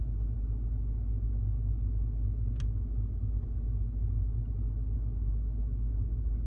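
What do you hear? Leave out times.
Steady low rumble of a Mercedes-Benz car driving slowly on a snow-covered road, engine and tyre noise heard from inside the cabin, with a few faint clicks.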